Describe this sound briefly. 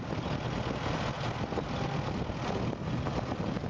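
1954 Farmall Super M-TA tractor's four-cylinder engine running steadily, with an even low exhaust beat.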